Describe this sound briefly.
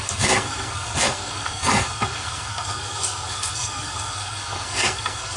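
Kitchen knife chopping fresh basil leaves on a cutting board.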